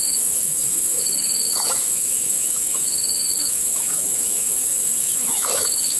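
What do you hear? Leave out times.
Steady high insect drone.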